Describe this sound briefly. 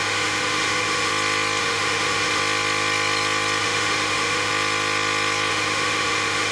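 Pressure washer's engine running at a steady pitch over a constant hiss of spray, with a few brief changes in its note.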